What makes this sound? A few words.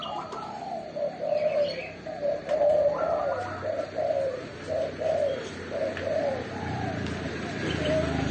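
dove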